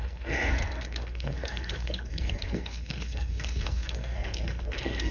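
Goat kids suckling at the rubber nipples of a bucket feeder: a run of soft smacking, sucking clicks, with straw rustling under their hooves.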